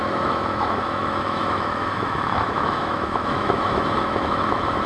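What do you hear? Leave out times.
Honda CBR600 F4i inline-four engine running at road speed, heard from the rider's helmet camera with the engines of quad bikes riding alongside and ahead.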